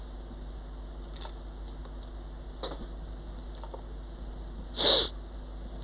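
Steady low hum and hiss at a microsoldering bench, with a few faint ticks of tools being handled and one short, loud puff of noise about four and a half seconds in.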